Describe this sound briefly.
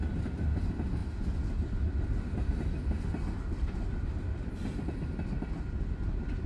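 Manifest freight train's covered hopper and tank cars rolling past close by.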